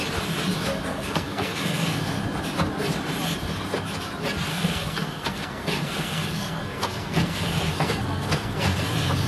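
Battery paste mixer running with a steady low drone while it works lead-oxide paste in its trough, with scattered knocks and clatters over it.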